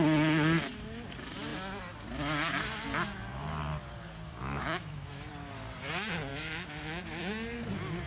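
Motocross dirt bike engines revving hard and dropping back, rising and falling in pitch again and again as the riders work the throttle through the jumps and turns. One bike is loud and close for about the first second, then the engines sound farther off.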